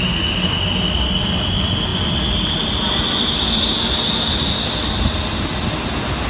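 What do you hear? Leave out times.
Traffic noise with a steady low rumble, and a vehicle's high whine rising slowly and steadily in pitch as it gathers speed.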